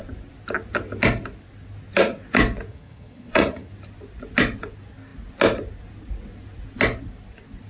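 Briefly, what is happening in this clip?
Wide rocker wall light switch clicked on and off by a fingertip.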